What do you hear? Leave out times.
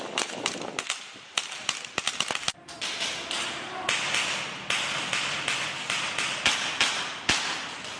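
Rifle fire: many sharp shots in quick, irregular strings, with echo ringing between them.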